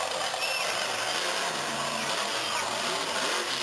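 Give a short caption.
Monster truck engines revving.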